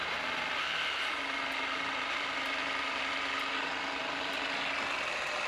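Sawzall reciprocating saw running steadily as it cuts through the metal of a 55-gallon drum, starting just after the beginning and cutting off suddenly near the end. The saw is overheating and smoking from the work.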